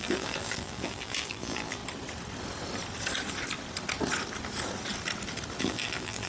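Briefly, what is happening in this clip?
Hard plastic parts of a large Transformers action figure clicking and tapping at irregular times as they are worked and pushed into place.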